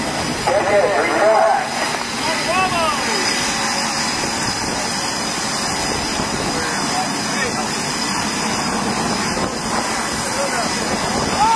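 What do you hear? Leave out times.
Steady rushing noise of jet aircraft engines and wind on a carrier flight deck.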